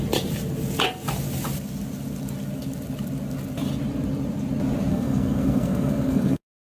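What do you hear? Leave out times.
Egg fried rice sizzling in a wok while a metal ladle stirs and tosses it, scraping and clinking against the pan, over a steady low hum.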